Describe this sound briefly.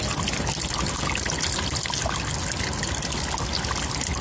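Rainwater running off a roof in thin streams and splashing onto wet stones and into a small pool below: a steady trickle and splatter of falling water, thick with small drop splashes.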